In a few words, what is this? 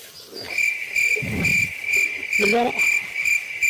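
insect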